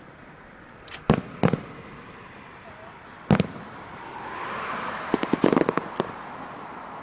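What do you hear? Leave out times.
Aerial fireworks shells bursting in a series of sharp booms, about ten in all, several in quick pairs.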